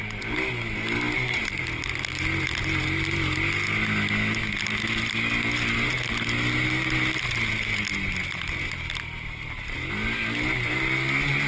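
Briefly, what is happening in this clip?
Honda TRX90 quad's small single-cylinder four-stroke engine being ridden hard, its pitch rising and falling again and again with the throttle, under a steady rushing hiss.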